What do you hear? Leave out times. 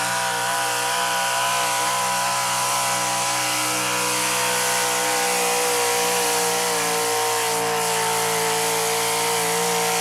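Super stock 4x4 pulling truck's engine held at high revs under full load through its hood-mounted exhaust stacks as it drags the pulling sled.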